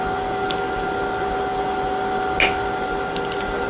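A single sharp click about two and a half seconds in, as a sample vial is pushed into a tight slot of an LC-MS autosampler tray, over a steady hum of lab equipment.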